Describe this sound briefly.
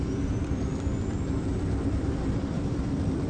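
Helicopter running: a loud, steady rotor and engine noise with a low hum throughout.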